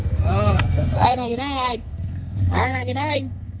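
Speech over a steady low engine-like rumble, such as a passing vehicle, that comes in at the start and fades toward the end.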